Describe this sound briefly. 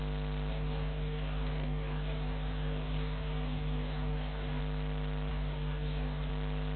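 Steady electrical mains hum with a constant hiss, the low buzz and its overtones unchanging throughout.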